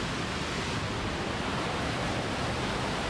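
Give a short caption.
Waterfall cascading right beside the microphone: a loud, steady rush of falling water.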